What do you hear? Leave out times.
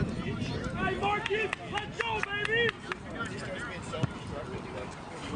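Men shouting indistinct calls across a rugby field, in two bursts.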